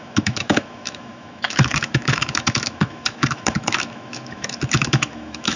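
Typing on a computer keyboard: a few scattered keystrokes, a short pause about a second in, then a quick, dense run of keystrokes.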